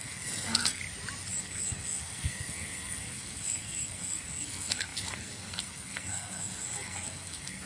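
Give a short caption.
Hands squelching and splashing in shallow mud and water, with scattered small splashes.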